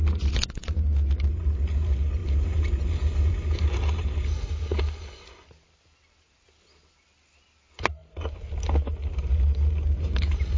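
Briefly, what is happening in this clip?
Heavy low wind rumble and ride vibration on a bicycle-mounted action camera while riding along a wet park path.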